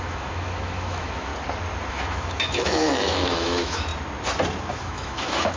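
A bare pit bike engine being lifted and manoeuvred against the bike's frame: a few sharp metal knocks over a steady low rumble, with a brief wavering pitched sound about three seconds in.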